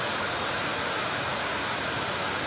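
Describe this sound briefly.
Steady, even hiss that does not change, with no distinct sounds standing out from it.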